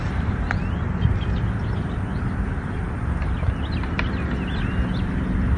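Outdoor field ambience: a steady low rumble of wind on the microphone, with faint, scattered short bird chirps.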